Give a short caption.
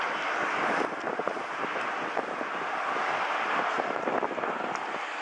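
Boeing 737 jet engines running as the airliner rolls out along the runway after landing: a steady, even rush of jet noise, with wind buffeting the microphone in short crackles.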